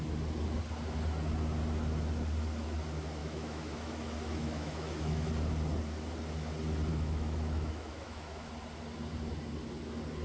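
2008 Engineered Air make-up air unit running at close range: a steady low machine drone that eases slightly about seven and a half seconds in.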